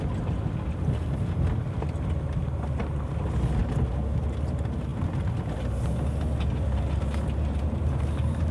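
Car driving on a dirt road, heard from inside the cabin: a steady low rumble of engine and tyres on the unpaved surface.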